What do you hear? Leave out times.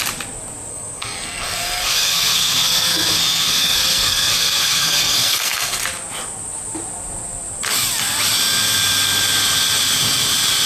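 Electric drill running in bursts as it bores holes through the plastic sleepers of model railway track. It gives two short runs.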